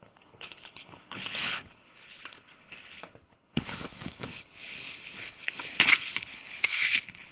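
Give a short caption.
Handling noise of a plastic DVD case: rustling and scraping.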